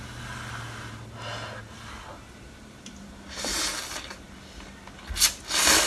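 Person slurping instant ramen noodles off chopsticks: a softer slurp about halfway through, then two short, loud slurps near the end.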